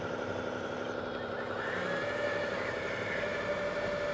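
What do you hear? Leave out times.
Radio-controlled Caterpillar D10T scale model bulldozer running steadily as it pushes soil.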